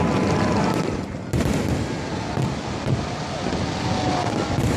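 Fireworks display: a continuous din of crackling and bursts, with sharp bangs about one and a half, two and a half and four and a half seconds in.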